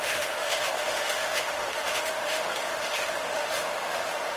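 Toothbrush and paper towel scrubbing and wiping the metal front housing of an Enya 90-4C four-stroke glow engine: short, irregular scratchy rustles over a faint steady hum.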